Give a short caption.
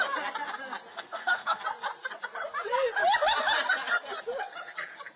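People laughing hard, in short fits whose pitch swoops up and down.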